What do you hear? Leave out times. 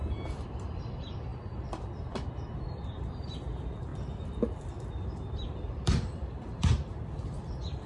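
Basketball bounced on a concrete driveway.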